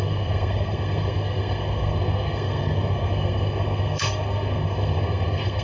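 Steady low hum in a small room, with a single short click about three and a half seconds in.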